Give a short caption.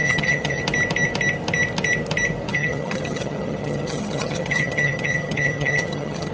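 Microwave oven keypad beeping as its buttons are pressed.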